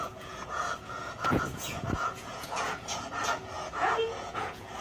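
German Shepherd panting rapidly and steadily. Two sharp knocks about one and a half seconds in, half a second apart.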